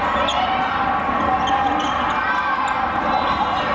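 Indoor volleyball play in a large, echoing hall: sharp slaps and knocks of volleyballs being hit and bouncing, over a steady hubbub of players' and spectators' voices.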